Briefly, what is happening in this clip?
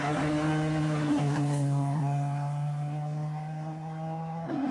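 BMW E30 318iS rally car's 1.8-litre four-cylinder engine driven hard, revs climbing and dropping with gear changes and lifts for corners, over several separate passes that change abruptly from one to the next.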